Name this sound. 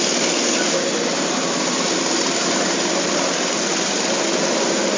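go-kart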